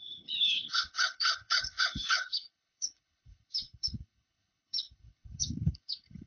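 A crow cawing in a quick series of about seven calls, followed by scattered short, high chirps and several low thumps, the loudest near the end.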